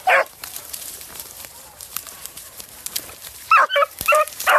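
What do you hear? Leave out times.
Beagle puppies baying on a rabbit's scent trail: quick runs of high, repeated yelping cries, broken by short pauses before they pick up again.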